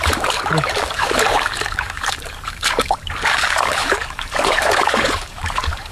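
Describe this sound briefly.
Hands and feet splashing and squelching in shallow muddy water in irregular bursts, with wet sloshes and sucking slaps as the mud is groped through and scooped by hand.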